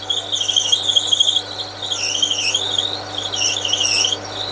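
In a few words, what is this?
lathe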